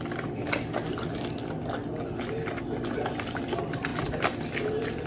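A capped plastic water bottle holding water and a penny being shaken: quick, irregular sloshing with many light clicks.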